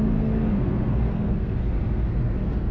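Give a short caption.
VW Golf 7.5 GTI TCR's turbocharged four-cylinder engine pulling at full load on track.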